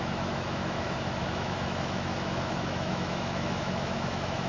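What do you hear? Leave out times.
Steady low hum with a faint hiss, unchanging: background room noise.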